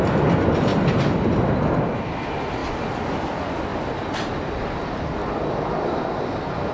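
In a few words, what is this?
jet engine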